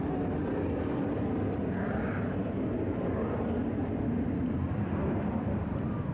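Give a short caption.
Jet noise from Blue Impulse Kawasaki T-4 jet trainers flying aerobatics.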